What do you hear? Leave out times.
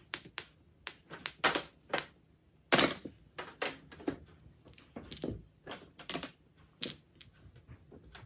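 Mahjong tiles clicking and clacking as they are set down and discarded on the table. The clicks are sharp and irregular.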